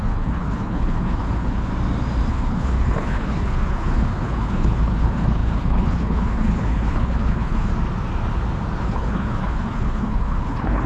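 Steady low outdoor rumble of general background noise, with faint short high chirps now and then.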